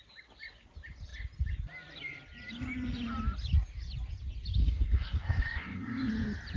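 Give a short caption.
Chickens calling.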